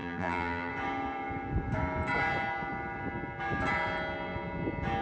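Church bells ringing, several bells struck one after another, a new stroke every second or so, each tone left ringing over the next.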